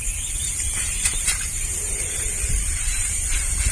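Wind rumbling on the microphone under a steady high-pitched hiss, with two faint ticks a little over a second in.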